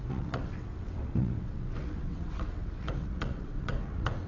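Stylus tapping and clicking on an interactive smartboard screen during handwriting: faint, irregular clicks a few times a second.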